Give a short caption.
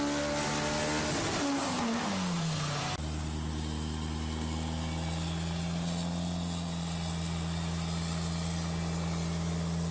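Tuned Mitsubishi Lancer race car's engine on a chassis dyno.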